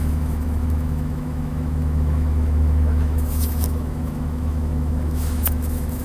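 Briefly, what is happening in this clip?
Steady low drone of a boat's diesel engine, even throughout, with a few short high squeaks over it.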